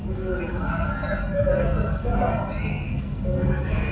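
A man speaking over a public-address system, heard at a distance, over a steady low rumble.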